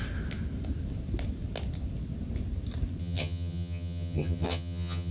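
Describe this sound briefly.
Wood fire burning hard in an upright slotted log, crackling and popping with scattered sharp snaps over a low steady rumble.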